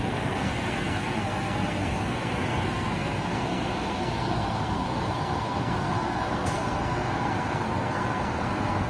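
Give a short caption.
Engine of a parked double-decker bus idling steadily close by, a constant drone with a faint steady whine over it.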